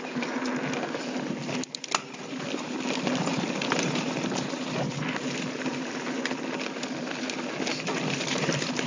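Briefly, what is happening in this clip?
Intense ACV mountain bike riding down a dry dirt singletrack.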